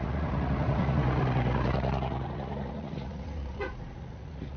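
Heavy dump truck engines running as loaded trucks pass close by on a dirt road, loudest for the first couple of seconds and then easing off. A short horn toot comes about four seconds in.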